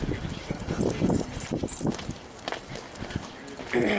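Footsteps on a concrete sidewalk while walking a small dog on a leash: a string of irregular short knocks and scuffs.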